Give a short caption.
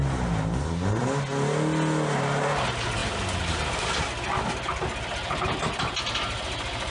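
Engines running.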